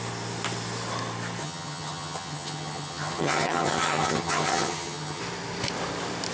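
Handling noise: a quick run of light clicks and clatters about three and a half seconds in, with single clicks before and after, over a steady low hum that stops near the end.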